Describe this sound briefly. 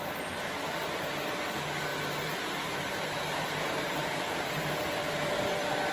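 Model freight train running on the layout's track, a steady whir of the wheels and the locomotive's motor as the cars roll past.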